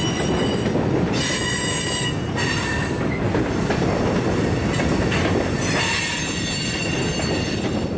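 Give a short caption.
Freight train of covered hopper cars rolling past, its steel wheels running on the rails with a steady rumble.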